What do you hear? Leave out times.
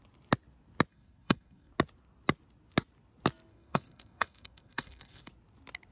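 Batoning kindling.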